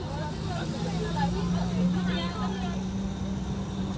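Bus engine running with a steady low hum heard from inside the cabin, rising slightly in pitch about a second in as it speeds up, under the chatter of passengers.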